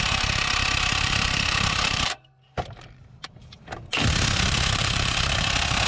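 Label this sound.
impact wrench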